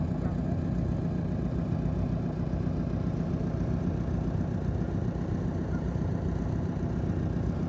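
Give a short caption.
Small tug boat's engine running steadily as it pushes a river ferry pontoon.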